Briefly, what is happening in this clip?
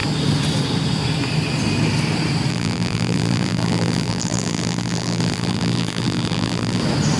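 Outdoor ambience: a steady high-pitched insect drone over a low even rumble.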